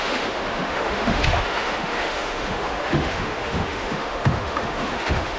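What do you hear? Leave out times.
Kayak paddle blades dipping and splashing in flowing creek water over the steady rush of the current, with wind buffeting the microphone in irregular low thumps.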